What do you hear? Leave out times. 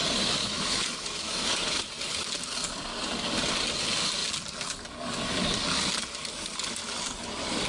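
HO-scale slot cars running on a plastic track: small electric motors whirring, with frequent clicks and clatter from the cars on the track and from collisions that tip them over.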